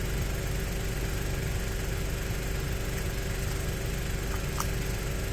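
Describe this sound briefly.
Steady hum of a car engine idling.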